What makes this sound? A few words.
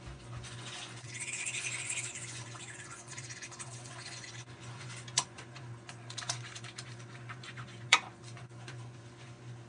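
running water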